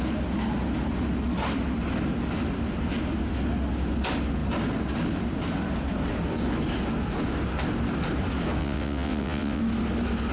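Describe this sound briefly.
ZCU-20 diesel-electric locomotive moving slowly, its engine running with a steady low rumble. Scattered clicks and clanks come from the wheels and track.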